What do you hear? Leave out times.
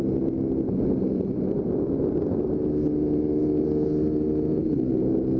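Yamaha Factor 150's single-cylinder four-stroke engine accelerating hard in a motorcycle race, heard from the rider's seat with wind noise. Its pitch climbs in each gear and drops back at several gear changes.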